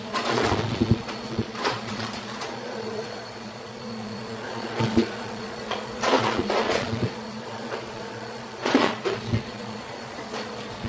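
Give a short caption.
Bissell upright vacuum cleaner running on carpet, its motor humming steadily while it sucks up plastic bottle caps and fake coins, which rattle and clatter irregularly through the machine.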